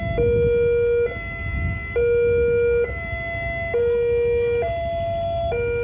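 Railway level-crossing warning siren of the "Alarm Indonesia" type sounding a two-tone alarm. It alternates between a lower and a higher tone, switching a little faster than once a second. It signals that the barriers are down for an approaching train.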